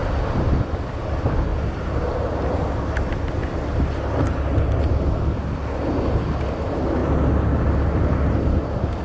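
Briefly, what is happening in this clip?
Heavy wrecker's diesel engine running steadily, a deep even rumble, with a few faint clicks of rigging hardware.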